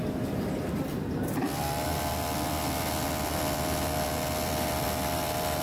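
A machine's electric motor starts with a knock about a second in, runs with a steady whine for about four seconds, then cuts off suddenly just before the end.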